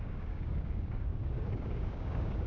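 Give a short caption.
Wind buffeting the camera's microphone on a fast ski descent: a loud, steady, fluttering rumble, with the hiss of skis running over snow beneath it that swells a few times.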